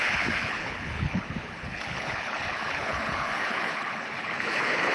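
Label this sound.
sea waves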